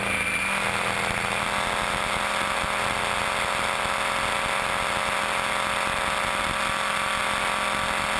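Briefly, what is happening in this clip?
Onboard sound of an electric T-Rex 500 ESP RC helicopter in flight: a steady high whine from the motor and gears over the rotor.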